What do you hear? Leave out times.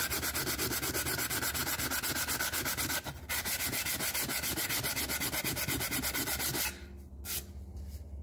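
Sandpaper on a hand sanding block rubbed in rapid, even back-and-forth strokes over an aluminum car seat molding, knocking down its high spots.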